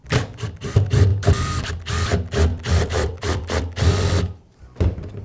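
Cordless power driver backing out the screws that hold one half of the rear handle of a Milwaukee reciprocating saw. It runs in a string of short bursts over about four seconds, then stops.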